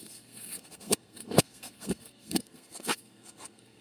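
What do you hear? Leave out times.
A hand tapping and knocking on a tabletop close to the microphone while working Play-Doh.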